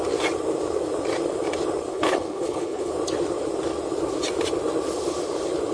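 A fork scrapes and clicks in a takeout food container during eating, a few scattered taps with a sharper click near the end, over a steady low hum.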